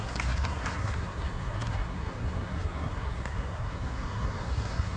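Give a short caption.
Hooked largemouth bass thrashing and splashing at the water's surface in several short bursts.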